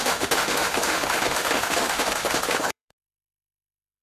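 Audience applauding, a dense clatter of many hands clapping that cuts off abruptly about three seconds in.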